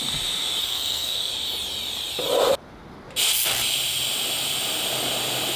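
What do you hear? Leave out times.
Electric arc welding on a steel motorcycle frame tube.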